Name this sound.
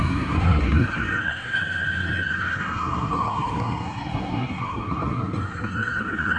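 fire engine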